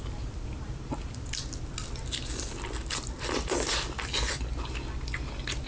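Corn on the cob being bitten and chewed: faint crunching and wet mouth clicks, heaviest about three to three and a half seconds in.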